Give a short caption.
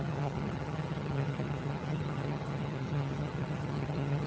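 Steady low mechanical hum, like a fan or ventilation running.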